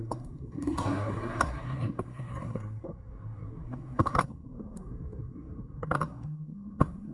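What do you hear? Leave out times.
Irregular sharp clicks and rattles from a moving e-bike.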